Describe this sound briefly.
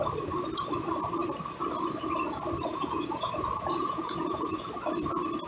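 Heavy rain pouring steadily and splashing on pavement and roofs during a night storm.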